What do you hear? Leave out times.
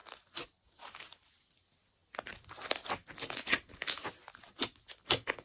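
Hands squeezing and kneading glossy slime: irregular wet clicks, crackles and pops of trapped air, with a few brief pauses.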